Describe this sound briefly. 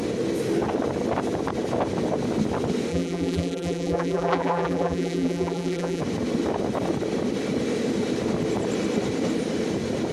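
Passenger express train (11751 Chirimiri–Rewa Express) running at speed, heard from on board by an open door or window: a steady rumble of wheels on rail with a continuous clickety-clack of clicks over rail joints.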